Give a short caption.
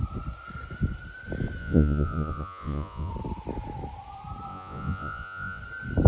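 A siren wailing.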